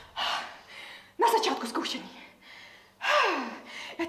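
A woman's vocal outbursts without clear words. A quick breathy gasp comes first, then a short voiced exclamation, then a final one that slides steeply down in pitch.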